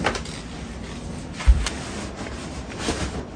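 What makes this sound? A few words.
fabric rustling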